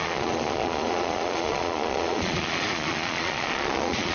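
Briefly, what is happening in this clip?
Small jet turbine on a go-kart running steadily with a thin high whine over a loud rushing noise.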